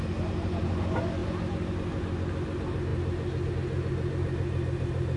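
Nissan GT-R R35's twin-turbo V6 running steadily at low revs as the car pulls away slowly, a low, even exhaust sound with no revving, with other sports-car engines idling nearby.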